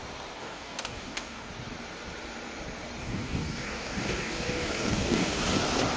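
Vehicle running noise that swells to its loudest about three quarters of the way through, with two sharp clicks just after half a second in and wind on the microphone.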